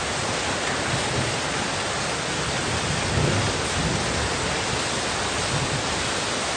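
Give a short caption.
Steady heavy rain with distant thunder: low rolling rumbles swell up a few times.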